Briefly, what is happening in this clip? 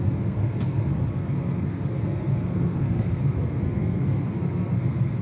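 A car driving through a road tunnel, heard from inside the cabin: a steady low rumble of engine and tyres on the road.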